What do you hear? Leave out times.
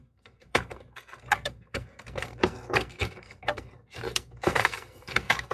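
Clicks and snaps of a laptop's plastic bottom cover being pried off its palm rest with a plastic pry tool, with scraping along the seam and knocks as the laptop is handled and turned over.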